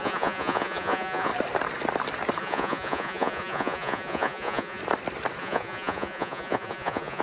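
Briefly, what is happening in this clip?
Audience applauding.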